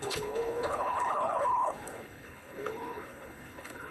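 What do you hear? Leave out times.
Brown laying hens clucking.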